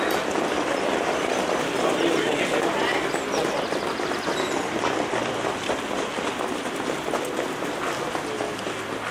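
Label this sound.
horse hooves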